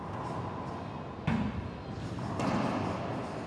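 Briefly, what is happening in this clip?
Racquetball rally: the ball struck by racquets and slamming off the court walls, about four sharp cracks with a hollow echo from the enclosed court.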